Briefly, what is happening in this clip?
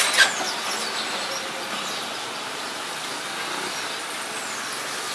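Budd RDC diesel railcar running as it pulls away along the track: a steady engine and rolling noise.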